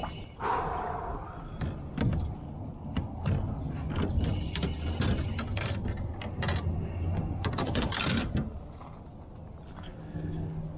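A largemouth bass splashing as it is lipped and lifted out of the water beside a kayak. This is followed by a string of sharp clicks and knocks as the fish is held and unhooked on board.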